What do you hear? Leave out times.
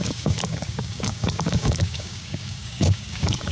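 Macaque chewing food, heard as irregular clicks and crackles over a steady low rumble of wind on the microphone.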